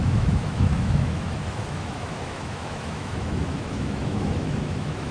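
Thunder rumbling low and fading away over the first two seconds or so, over the steady hiss of rain.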